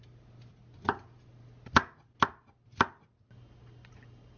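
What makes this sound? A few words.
knife chopping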